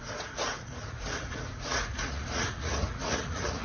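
Paintbrush scrubbing paint onto a rough concrete step: rhythmic back-and-forth bristle strokes, about three a second.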